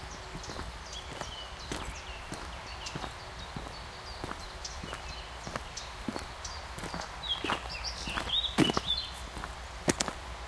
Walking on a forest road. River noise nearby.